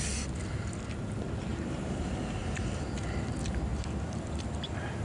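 Close-up eating sounds of chewing meatball and scattered small clicks of forks, over a steady low rumble.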